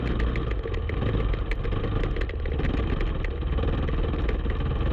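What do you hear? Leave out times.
Honda TRX450 ATV engine running as the quad climbs a dirt hill trail, loud and steady.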